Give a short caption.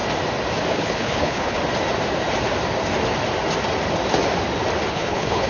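Long-conveyor automatic cartoning machine running: a steady mechanical clatter from the conveyor and its pushers, with faint irregular clicks.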